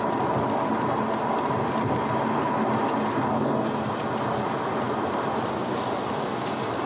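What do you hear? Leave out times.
Steady road and tyre noise with engine hum, heard inside a car's cabin while driving at freeway speed.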